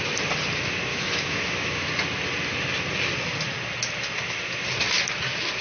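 Pilot boat's engines running steadily under heavy sea noise, with sharp knocks and rattles through the second half. A rush of spray comes over the bow about five seconds in.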